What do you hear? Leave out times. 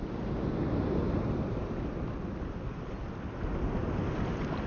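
Rough sea surf washing onto the shore, swelling and easing, with wind buffeting the microphone.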